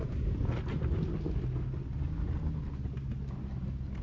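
Nissan Pathfinder R51 4x4 engine running under way off-road, with wind rumbling on the microphone and a few sharp knocks about a second in.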